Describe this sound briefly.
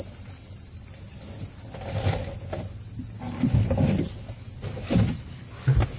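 Dense insect chorus: a steady, rapidly pulsing high-pitched buzz.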